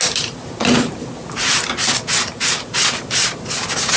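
A bumpy scrubber sponge rubbing back and forth over a wet stencil to wash off the paste, in soft strokes about three a second. There is a single knock about a second in.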